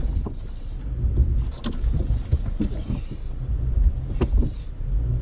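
Off-road vehicle driving a rough dirt mountain road: a continuous low rumble with wind buffeting the camera microphone, and irregular sharp knocks and rattles several times as it jolts over bumps.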